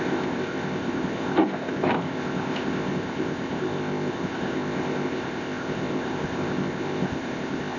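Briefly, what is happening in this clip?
Strong blizzard wind blowing across the microphone.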